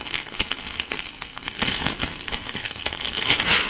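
Clear plastic bag crinkling and crackling as a 120 mm computer fan is pulled out of it, louder about two seconds in and again near the end.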